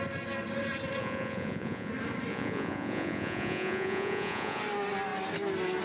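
Several superbike racing motorcycle engines running hard together at racing speed, their engine notes overlapping. About one and a half seconds in, one note climbs steadily in pitch as a bike accelerates.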